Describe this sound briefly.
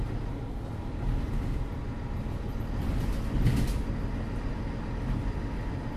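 Mercedes-Benz NG 265 city bus with a ZF Ecolife automatic gearbox under way, heard from inside the passenger cabin: a steady engine drone.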